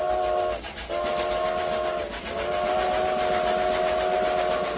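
Steam locomotive whistle blowing three blasts: two shorter ones, then a long one. Each blast sounds as a chord of several tones.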